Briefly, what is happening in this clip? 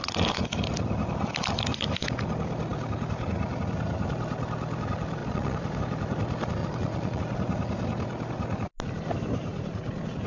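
Small plastic toys cracking and crunching under a slowly rolling car tyre.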